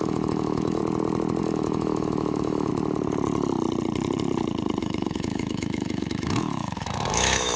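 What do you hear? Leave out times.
Petrol brushcutter engine idling steadily.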